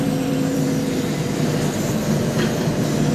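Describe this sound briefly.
JCB backhoe loader's diesel engine running steadily, heard from inside the cab, its note changing at times as the loader arm is worked. Occasional short knocks as stones are handled with the bucket.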